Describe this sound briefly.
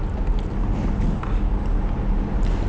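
A person eating curry rice with deep-fried pork cutlet, biting and chewing, with a few short sharp clicks over a steady background hum.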